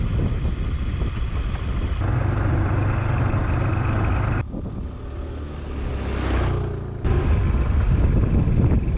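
Riding a motor scooter: a steady rumble of engine, road and wind noise. The sound changes abruptly about two, four and a half and seven seconds in. A hiss swells and fades just before the last change.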